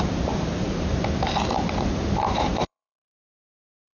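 Scissors cutting slowly around the rim of a thin plastic cup: faint, irregular snips and crackles of the plastic. The sound cuts off suddenly about three seconds in.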